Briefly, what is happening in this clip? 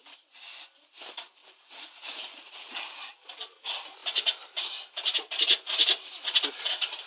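A dog tugging and chewing on a braided rope toy tied to a bedpost.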